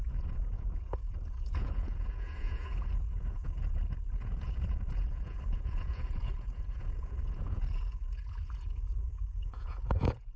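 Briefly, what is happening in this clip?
Wind buffeting the microphone in a steady low rumble, over water lapping and splashing against an outrigger boat's hull on choppy sea.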